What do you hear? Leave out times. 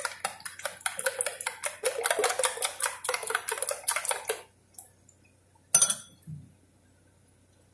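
Eggs being beaten by hand with a utensil in a bowl.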